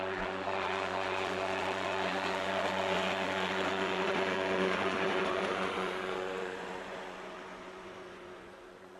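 Jet ski running at speed across the water, its engine drone steady in pitch under a hiss of water and spray. It grows louder to a peak about halfway through, then fades away as it moves off.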